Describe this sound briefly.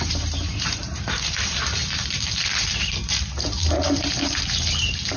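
Water splashing steadily over a fixed-gear bicycle as it is doused to rinse it, with irregular splatters throughout.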